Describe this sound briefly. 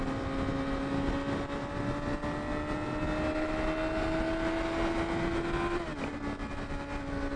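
Yamaha R6 sport bike's inline-four engine running hard on the highway, its pitch climbing slowly under steady throttle and dropping suddenly at each upshift.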